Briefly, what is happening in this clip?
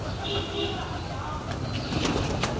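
Domestic pigeons cooing, with a few sharp knocks.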